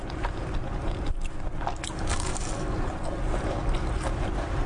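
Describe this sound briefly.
Close-miked eating sounds: a fried pastry being picked apart by hand and chewed, a dense run of small crackles and clicks.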